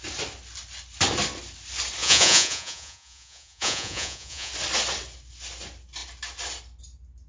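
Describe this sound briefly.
Rummaging through stored belongings: irregular rustling of a plastic bag and knocks of objects being shifted and handled.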